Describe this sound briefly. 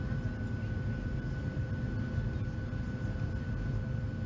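Boeing 737-700 cabin noise in flight: a steady, even rumble of engines and airflow, heard from inside the cabin, with a steady high whine from the CFM56 turbofans on top.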